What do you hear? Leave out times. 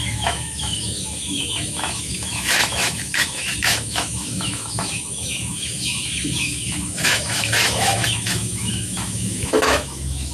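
Hands picking and snapping leafy greens (bang saag) off their stems and cutting them over a plastic tray: scattered light snaps and clicks.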